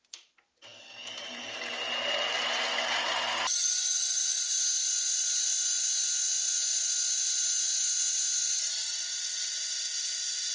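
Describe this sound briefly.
Central Machinery 7x10 mini lathe.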